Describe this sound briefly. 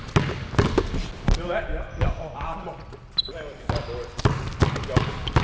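Basketballs bouncing on a hardwood gym floor during a dribble-and-layup drill.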